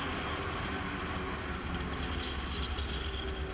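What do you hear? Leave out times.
Rush of wind over a helmet action camera and a zip line trolley running fast along its steel cable.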